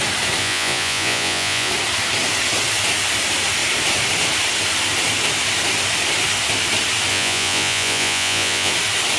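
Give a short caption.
Small waterfalls pouring over rock ledges into pools: a steady rush of falling water.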